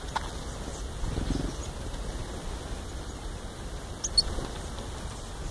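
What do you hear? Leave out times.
Blue tits and a great tit at a plastic feeding bowl: soft thumps and wing flutters as birds land on and leave the rim.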